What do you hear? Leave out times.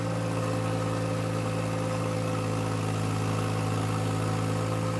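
John Deere compact tractor's three-cylinder diesel engine running at a steady speed as the tractor pushes a front-mounted land leveler through loose dirt.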